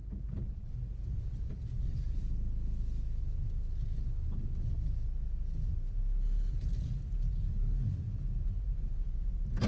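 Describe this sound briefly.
Inside a car.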